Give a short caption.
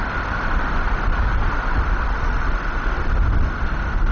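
Twin GE90 turbofans of a Boeing 777F freighter at takeoff power during the takeoff roll and liftoff: a loud, steady jet noise over a deep rumble.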